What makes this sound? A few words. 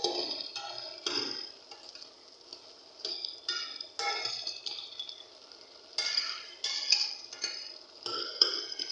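stirring pot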